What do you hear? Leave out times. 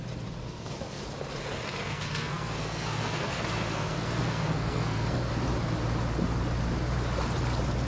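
A four-wheel drive's engine running steadily under load while water rushes and splashes around the vehicle, as in a river crossing.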